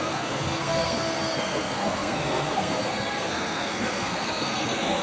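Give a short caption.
Electric wood router running steadily, its bit cutting away and cleaning up the background wood around a relief carving.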